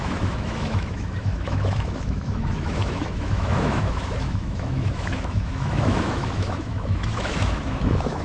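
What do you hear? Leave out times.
Wind buffeting the camera microphone as a low rumble, over the wash of small waves lapping at a sandy shoreline.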